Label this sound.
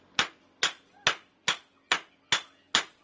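blacksmith hammer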